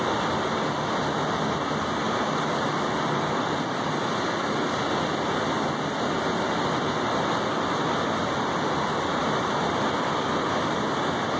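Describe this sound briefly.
Steady rain falling on a wet balcony tabletop and railing, an even, unbroken hiss of rain.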